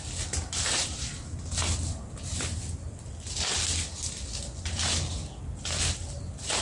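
Dry leaves and twigs rustling and scraping as a brush pile is raked with a long-handled tool, in uneven strokes about once a second, the loudest about three and a half seconds in, over a low steady hum.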